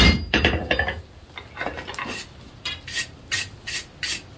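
Hand hammer striking hot half-inch square mild steel on an anvil, knocking down the corners of the taper to take it from square to octagonal. A few hard blows in the first second, then a run of lighter strikes about three a second.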